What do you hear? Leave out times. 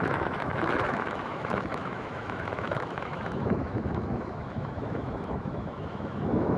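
Hurricane wind and heavy rain at the storm's peak, a constant rushing that swells and eases in gusts, with wind buffeting the microphone.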